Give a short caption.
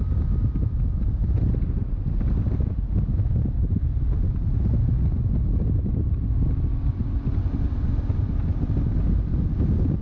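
Heavy wind buffeting on the microphone of a riding BMW R1150GS motorcycle, with the air-cooled boxer twin's engine note running underneath.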